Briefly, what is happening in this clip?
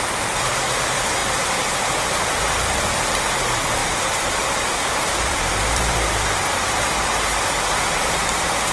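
Steady rain falling on a street and pavement.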